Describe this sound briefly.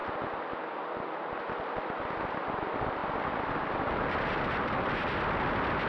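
Airflow rushing over the onboard action camera's microphone on a Volantex Raptor 1600 EX FPV plane in flight, with a steady whine from its 2836 brushless motor and 7x5 propeller.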